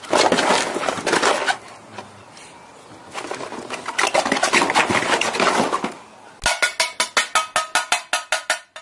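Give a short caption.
Repeated bursts of clattering and rattling, hard objects knocked about.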